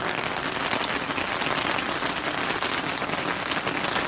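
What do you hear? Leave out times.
Rain falling, an even hiss of drops on surfaces.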